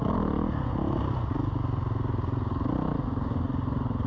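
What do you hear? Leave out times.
Dirt bike engine running under way, its pitch rising and falling repeatedly as the throttle is opened and closed.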